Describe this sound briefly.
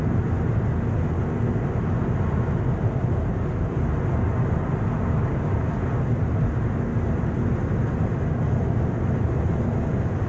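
Steady road and engine noise heard from inside a car's cabin at highway speed, with the tyres running on wet, slushy pavement.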